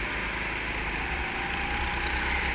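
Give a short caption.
Go-kart engine heard from on board while lapping, its pitch repeatedly rising and falling as the kart speeds up and slows, over a heavy low rumble.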